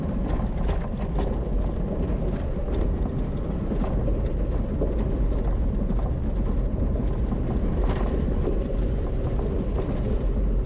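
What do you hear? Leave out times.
Jeep running at a slow, steady crawl over a gravel track, heard from inside the cab: a continuous low engine and tyre rumble with scattered small clicks and knocks.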